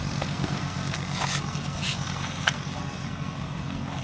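Hands splashing and squelching in shallow muddy water while groping for fish, in short scattered splashes. Under it runs the steady low drone of a motor.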